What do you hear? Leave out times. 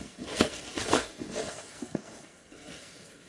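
Handling noises as someone moves about a small room and packs things: a string of small knocks, clicks and rustles.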